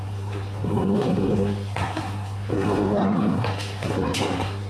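Corgis growling in play in rough bursts of about a second each while tugging over a shoe and its lace, with a few sharp clicks in between.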